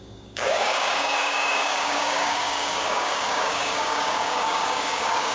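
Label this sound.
hair dryer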